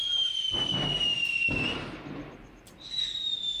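Whistling Diwali fireworks: a high whistle falling slowly in pitch fades out just before halfway, and a second one starts near the end. A couple of firecracker bangs sound about a second in.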